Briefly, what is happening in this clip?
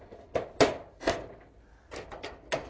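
Steel shed door channels being knocked onto thin steel wall sheets and handled: many sharp metallic knocks and clanks. A cordless drill drives screws in short runs.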